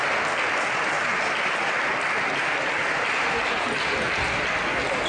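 Spectators clapping steadily, with voices mixed in; the clapping thins out near the end.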